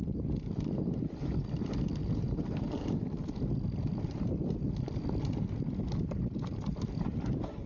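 Wind rumbling steadily on the microphone, with scattered light clicks and rattles.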